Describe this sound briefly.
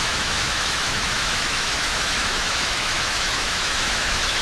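Steady rain falling, an even wash of noise.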